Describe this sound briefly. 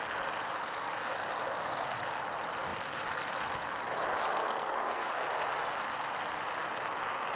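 Wheels of a large-scale garden-railway train rolling along the rails, heard from a camera riding on the train.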